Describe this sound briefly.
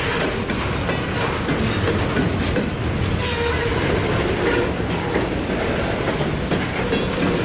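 Freight cars, tank cars and covered hoppers, rolling slowly over a level crossing. Their steel wheels rumble steadily and clack over the rail joints.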